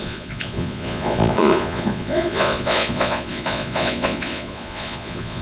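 A metal spoon clicks once sharply against a small glass bowl, then scrapes around inside it in a quick run of short strokes, scooping up split pea soup.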